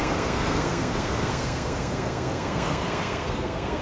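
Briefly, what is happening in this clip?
Black Sea storm surf: heavy waves breaking continuously along the shore in a steady, dense wash, with wind noise on the microphone.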